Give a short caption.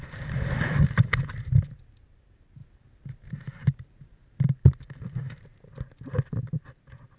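Handling noise on a small action camera as it is picked up, turned round and set back down: rubbing and rustling.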